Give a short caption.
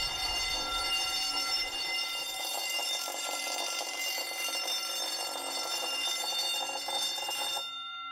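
Gentex GB10-24 10-inch electric fire alarm bell ringing loudly and continuously, its clapper striking in a rapid steady roll, with the alarm on continuous ring rather than March time.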